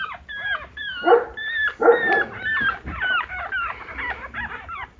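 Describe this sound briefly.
Newborn pug puppies crying and whimpering.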